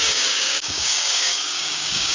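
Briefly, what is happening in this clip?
Belt grinder running steadily with a low motor hum as a buffalo horn handle with a brass guard is held against the belt.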